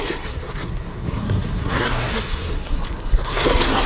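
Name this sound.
fish splashing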